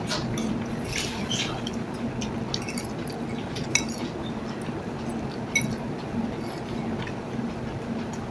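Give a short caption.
A metal spoon clinking and scraping in a ceramic bowl while eating, with irregular light clicks and chewing.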